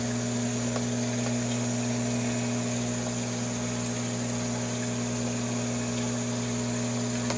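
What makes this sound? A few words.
aquarium pump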